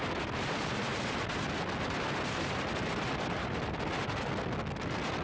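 Steady rush of wind buffeting the microphone as a small open motorboat runs at speed, mixed with the noise of water along the hull.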